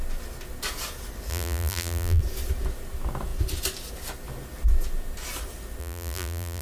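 Trading cards being handled by gloved hands: short papery swipes and slides of card stock, several in a row, with two low thumps against the table about two and a half and five seconds in.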